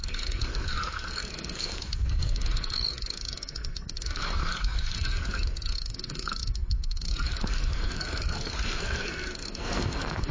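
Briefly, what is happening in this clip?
Spinning reel being cranked to retrieve a lure, its gears whirring steadily, with several brief pauses in the winding.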